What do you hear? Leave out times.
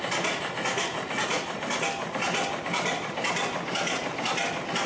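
Patent model of a Snow-style tandem double-acting gas engine running.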